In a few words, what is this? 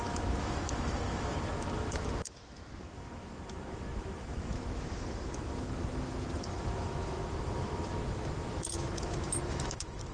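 carabiners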